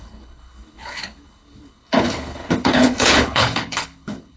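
Hard clattering and scraping from the plastic casing of an electric heater being tugged at by hand. It starts about two seconds in and lasts about two seconds.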